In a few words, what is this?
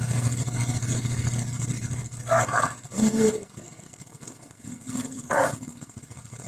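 microphone hum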